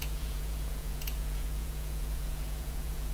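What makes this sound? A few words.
computer mouse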